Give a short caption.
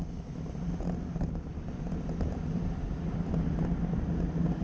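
Steady wind rush over the microphone of a camera on a moving bicycle, mixed with road traffic.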